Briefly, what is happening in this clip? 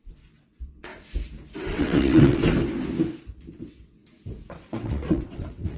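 Indistinct people's voices.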